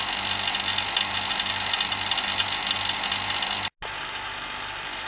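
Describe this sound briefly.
Electric vacuum pump running steadily, a constant motor whine with hiss, pulling a hard vacuum of about −1 bar on a resin-infusion bag.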